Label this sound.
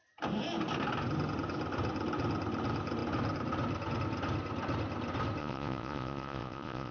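toy motor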